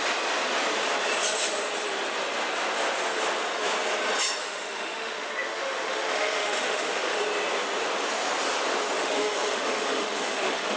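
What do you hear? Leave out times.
Freight train cars, autoracks and boxcars, rolling past close by: a loud, steady noise of wheels on rail.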